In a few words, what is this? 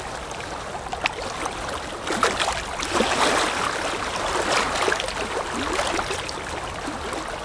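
water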